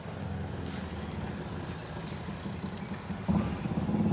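Small motorcycle engine idling steadily, growing louder about three and a half seconds in.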